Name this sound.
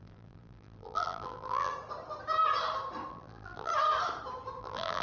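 human voice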